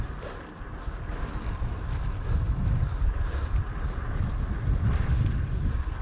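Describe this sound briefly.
Wind buffeting an action camera's microphone, a gusting rumble heavy in the low end.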